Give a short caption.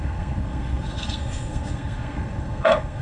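Hard plastic clicks and knocks as a part is fitted into the clear plastic dust container of an Anway Clear Trak upright vacuum.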